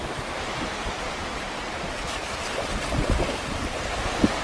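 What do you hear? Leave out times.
Small sea waves washing in over a shallow sandy shore.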